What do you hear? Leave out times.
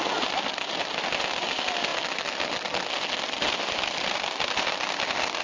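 Ground firework fountains spraying sparks, with a dense, steady crackling hiss.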